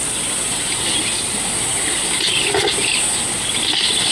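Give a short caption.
Outdoor wildlife ambience: a steady high insect hiss with repeated short trilling calls.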